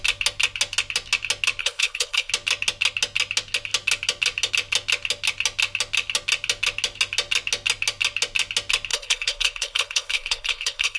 Timer Ticking
A ticking timer built into an electric oven. The ticking is quite fast and has quite a bit of a 'clunk' as it resonates through the panel of the cooker. Could be used as the countdown timer of a bomb.
Recorded using a pair of Lewitt LCT540S microphones into a Zoom F3.
This file will loop smoothly so if you need the sound to last longer, simply paste it after itself or loop it.
counter, 1-10